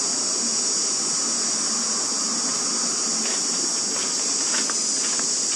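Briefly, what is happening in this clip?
Steady, high-pitched insect chorus, unbroken throughout.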